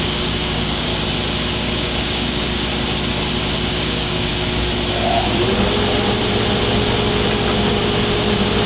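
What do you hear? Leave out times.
Table saw running steadily while thin edging strips are ripped on it.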